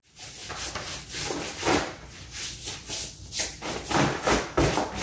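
Hands brushing and patting debris off a T-shirt: a quick, irregular run of soft rubbing swishes, starting about half a second in.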